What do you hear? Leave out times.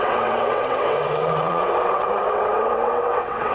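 Car engine accelerating.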